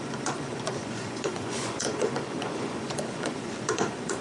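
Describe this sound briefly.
Light, irregular clicks and taps of a metal loom hook and fingers against the plastic pegs of a rubber-band loom board, as rubber bands are hooked and pulled over the pegs.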